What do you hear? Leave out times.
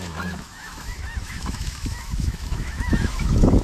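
A flock of geese honking over rumbling wind on the microphone.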